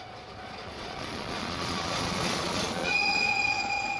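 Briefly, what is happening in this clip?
A DE10 diesel-hydraulic locomotive hauling a container freight train approaches, its engine and wheel noise building steadily.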